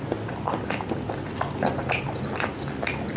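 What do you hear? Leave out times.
Biting and chewing a crispy cream puff with a crackly crust: a string of sharp, irregular crunches.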